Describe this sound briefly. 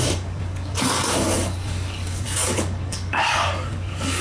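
Close-up eating noises: a few short, noisy mouth sounds of chewing and slurping, over a steady low electrical hum.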